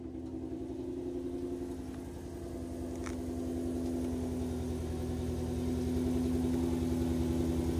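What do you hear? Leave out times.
Ford Mustang GT350-based race car's V8 idling steadily as the car rolls down a trailer ramp, its exhaust smoking.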